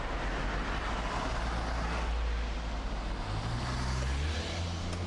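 Road traffic passing on a city street. About three and a half seconds in, a small delivery truck drives past close by, its steady engine hum coming up over the rumble of the traffic.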